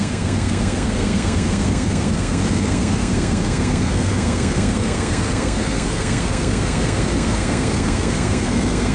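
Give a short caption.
Passenger ferry's engines running steadily, a constant low drone under the continuous rush of water churned past the hull.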